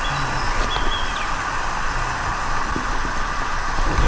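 Steady rushing of a river flowing nearby, with a few faint high chirps over it.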